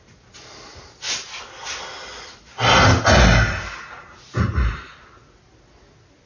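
A person exhaling heavily: a long, loud sigh about two and a half seconds in, then a shorter breath out about a second later.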